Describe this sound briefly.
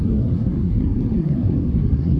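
Steady, even rumble of engine and airflow noise inside the passenger cabin of an Airbus A320 airliner in flight, heavy in the low end.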